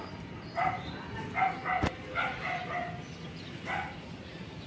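A dog barking several times, in short separate barks about a second apart, with a single sharp knock about two seconds in.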